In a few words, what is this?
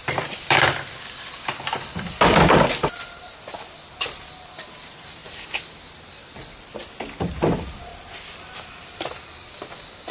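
insects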